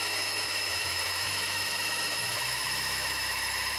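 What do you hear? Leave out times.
Bandsaw running steadily, its blade cutting through 20 mm MDF board, with a constant high whine over the noise of the cut.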